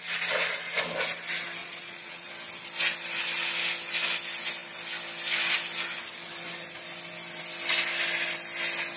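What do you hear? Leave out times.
WAP Combate 2600 induction-motor pressure washer running: a steady motor-and-pump hum under the loud hiss of the high-pressure water jet striking the ground.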